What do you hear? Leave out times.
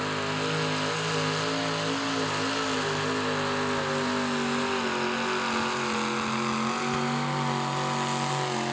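Modified pulling tractor engine run at full throttle, pulling a weight-transfer sled: its pitch climbs at the launch and steps up again, holds high.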